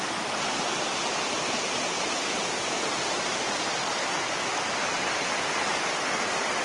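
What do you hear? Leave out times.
Mountain stream rushing over rocks and small cascades, a steady sound of running water.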